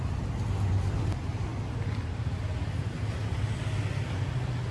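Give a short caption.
Steady low engine hum with a rumble of street noise, even in level and unchanging.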